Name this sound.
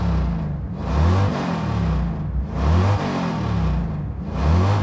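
car engine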